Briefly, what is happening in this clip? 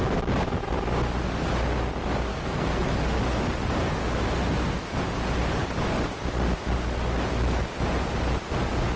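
Loud, steady rushing noise of wind and static on a small RC plane's onboard FPV camera audio, with a faint hum that wavers in pitch underneath.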